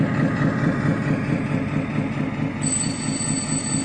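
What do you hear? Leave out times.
RC truck sound module playing a Scania V8 diesel sound, idling with a steady pulse.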